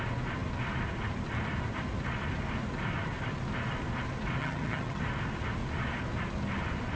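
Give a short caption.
Steady rushing flight-deck noise of an Embraer 175 jet on approach: airflow and engines, with rain on the windshield and the wipers running.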